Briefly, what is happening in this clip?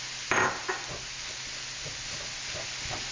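Cauliflower rice and diced vegetables sizzling in a stainless steel skillet while a wooden spatula stirs and scrapes them, with scattered knocks of the spatula against the pan. The sizzle grows slightly louder as the stirring goes on.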